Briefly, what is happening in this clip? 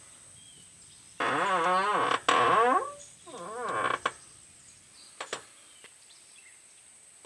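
Low animal calls in two bouts.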